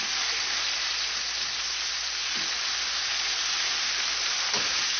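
Breaded venison steaks frying in hot oil in a skillet: a steady, even sizzle, with one light click near the end.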